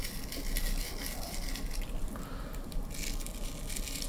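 Wet, squishing sounds of marinated beef and onion pieces being handled and pushed onto a flat metal skewer, with a few light clicks and scrapes.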